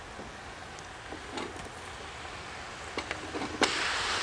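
Wet diced potatoes tipped off a steel plate into a karahi of hot fried masala, with a few knocks and clinks of the plate and steel ladle. A loud sizzle rises suddenly about four seconds in as the potatoes are stirred into the hot oil.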